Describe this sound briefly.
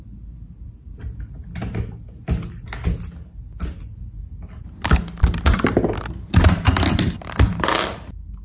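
Plastic clicks and clacks of keycaps being handled, pressed onto a mechanical keyboard's switches and tapped. The clacks come scattered.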